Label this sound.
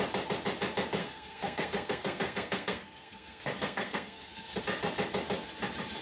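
power hammer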